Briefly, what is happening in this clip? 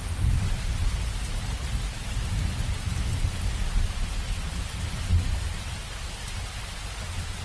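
Steady rain falling on pavement and puddles.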